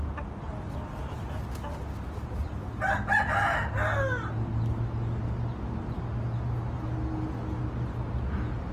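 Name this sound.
rooster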